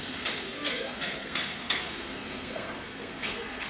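A series of short hissing bursts, several in quick succession, over faint background voices.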